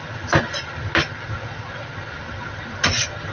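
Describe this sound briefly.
A cleaver chopping garlic and shallots on a cutting board.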